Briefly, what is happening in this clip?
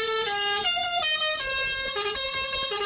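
Indonesian tour bus's "telolet" horn, a set of air horns playing a loud tune.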